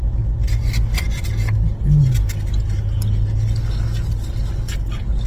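Close chewing of a corn-shell taco and handling of its paper wrapper: scattered small crunches, clicks and rustles over a low, steady hum inside the car. A short hummed voice sound comes about two seconds in.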